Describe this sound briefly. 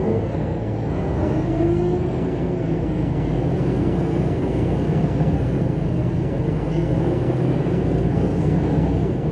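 Cabin sound of a MAN NG313 articulated diesel city bus.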